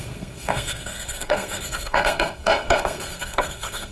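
Chalk writing on a blackboard: a string of short, irregular chalk taps and strokes as a word is written.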